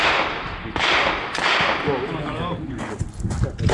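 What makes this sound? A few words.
gunshot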